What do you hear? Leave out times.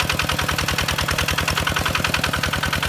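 Kubota single-cylinder diesel engine of a two-wheel walking tractor running steadily with a fast, even chugging as the tractor works through paddy mud on steel cage wheels.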